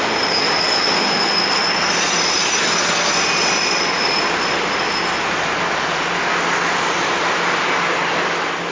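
A train running past, its steel wheels squealing on the rails with high steady screeches that fade out about five and a half seconds in, over the continuous rumble of the train. A sharp click at the very start.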